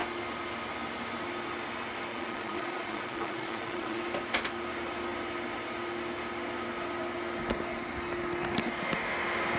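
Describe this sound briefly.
Fantom Thunder upright vacuum cleaner with a dual-stage Lamb motor running on carpet.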